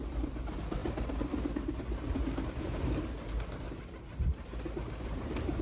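A flock of pigeons cooing continuously, with wings flapping as birds land and take off. A dull thump sounds once, about four seconds in.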